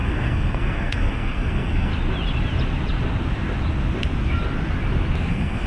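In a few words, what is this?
cricket ball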